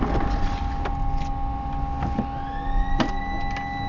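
Plastic fish crates knocking sharply several times as they are handled, over a steady mechanical hum. About two and a half seconds in, an electric whine rises in pitch and then holds steady.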